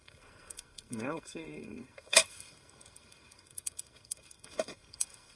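Wood fire in a Bushbox XL stove crackling with scattered sharp pops, one loud snap about two seconds in.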